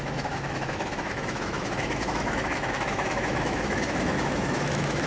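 Mainline steam locomotive approaching at the head of its train, its exhaust and the train's running noise growing louder.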